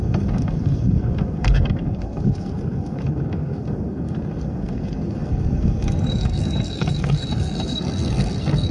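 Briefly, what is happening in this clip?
Wind rumbling on the microphone over water around a fishing kayak at sea.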